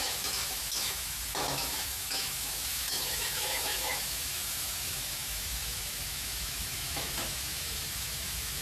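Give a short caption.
Shelled shellfish meat and shallots sizzling steadily in an aluminium wok over a gas flame.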